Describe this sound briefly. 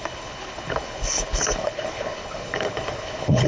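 Underwater scuba breathing through a regulator: a hiss of inhaled air.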